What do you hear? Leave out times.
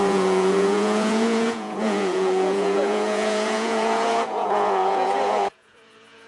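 Rally car engine at full throttle, its note rising and falling sharply through gear changes as it passes.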